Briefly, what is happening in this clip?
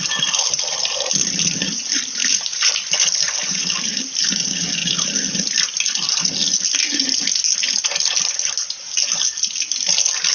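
Kitchen mixer tap running steadily into the sink, the water splashing as tomato seed is rinsed clean of pulp under it.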